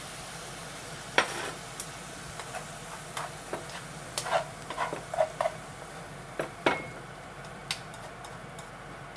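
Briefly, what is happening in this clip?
Chicken hearts sizzling in a sweet-spicy sauce in a frying pan.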